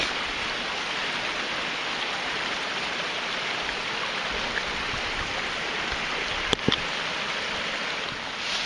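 Steady rushing of a creek flowing close by, with one sharp click about six and a half seconds in.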